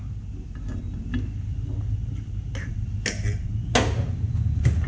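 Sharp clicks and knocks of steel tongs and a steel casting flask against a burnout furnace's hearth, then the furnace door being shut, about eight in all with the strongest near the end. A steady low hum runs underneath.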